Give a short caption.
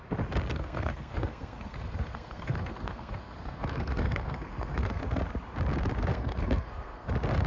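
Wind buffeting the microphone of a moving car, rising and falling unevenly over the road noise of the car driving.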